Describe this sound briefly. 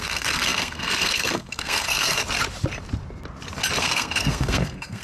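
Hands rummaging through a cardboard box in a plastic tote: cardboard flaps and clear plastic zip bags crinkle in several bursts, with small glass vials and roller-ball caps clinking against each other.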